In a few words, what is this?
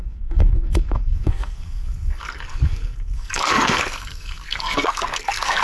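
water splash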